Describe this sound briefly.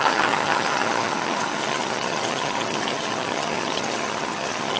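Water pouring in a steady stream into a pot of diced potatoes and carrots, splashing onto the vegetables as the pot fills.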